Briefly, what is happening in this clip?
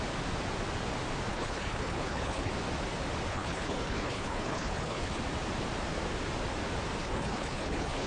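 Steady, even hiss like static, unchanging throughout, with no clicks or other events in it.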